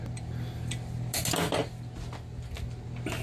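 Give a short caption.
Kitchen handling sounds: a stainless steel meat injector and other metal utensils clicking and clinking as they are set down, and an enamel roasting pan with a wire rack knocking and scraping on a glass-top stove.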